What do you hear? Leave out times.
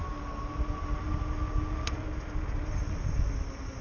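Electric bike's motor whining as it rides.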